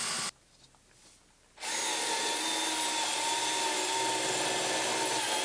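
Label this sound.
power tool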